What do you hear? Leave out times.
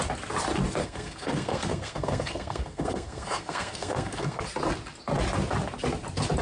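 Several kittens scampering, hopping and pouncing on the padded fabric floor of a pop-up playpen: an irregular patter of soft thumps, scuffs and fabric rustles.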